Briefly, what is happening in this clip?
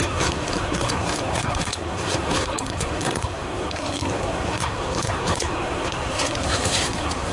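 North American beaver gnawing bark off a large tree trunk to get at the cambium beneath.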